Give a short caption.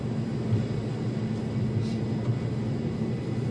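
Car engine and tyre noise heard from inside the cabin: a steady low drone while driving along the course, with no revving.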